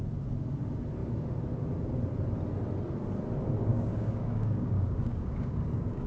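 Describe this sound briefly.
Suzuki Swift Sport's 1.6-litre four-cylinder engine and road noise heard from inside the cabin while driving. A steady low rumble.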